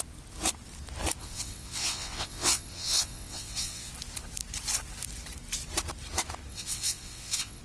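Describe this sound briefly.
Thick, fuzzy-textured blue slime being stretched, squeezed and pressed by hand, giving irregular crackles, clicks and soft tearing sounds.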